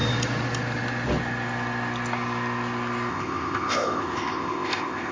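A machine's steady low hum, holding one pitch with several overtones, with a few faint clicks over it.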